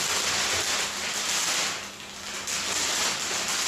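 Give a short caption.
Plastic bubble wrap rustling and crinkling in repeated bursts as a wrapped tennis racket is handled and lifted out of a cardboard box.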